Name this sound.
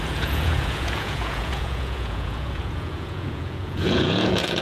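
car engine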